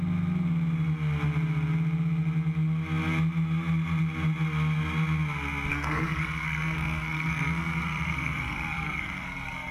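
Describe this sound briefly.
Electric motor and propeller of a radio-controlled BoxCopter boat running under power: a loud, steady pitched drone whose pitch wavers up and down with the throttle.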